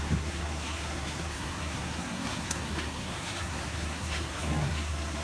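Steady low background rumble with a faint steady hum, and a few faint clicks.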